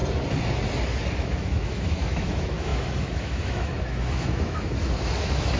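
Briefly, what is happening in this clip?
Freight train of autorack cars rolling past close by: a steady, even rumble of wheels on rail, with wind buffeting the microphone.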